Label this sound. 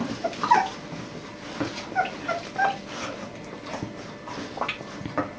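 puppy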